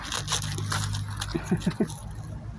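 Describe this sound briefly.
A dog crunching and chewing bones, with irregular sharp cracks.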